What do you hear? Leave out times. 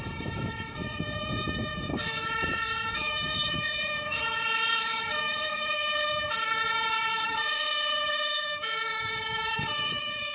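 German fire engines' two-tone sirens (Martinshorn) sounding on an emergency run, stepping back and forth between two pitches in an even rhythm.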